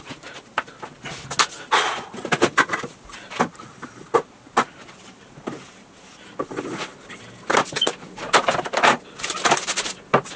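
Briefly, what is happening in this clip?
Scattered light clicks, taps and knocks at irregular intervals.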